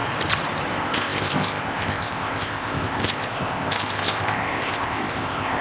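Oars of a wooden rowboat dipping and pulling through the water, with a splash and drip at each stroke every second or two over a steady rushing hiss.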